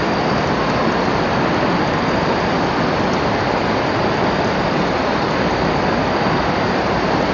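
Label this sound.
background noise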